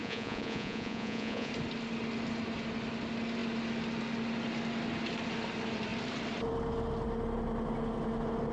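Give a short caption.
Fishing boat's engine running steadily, with a constant low whine and rumble.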